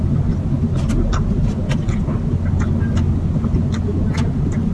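Eating sounds of chewing tocino and rice: scattered short smacks and clicks from the mouth, over a steady low hum.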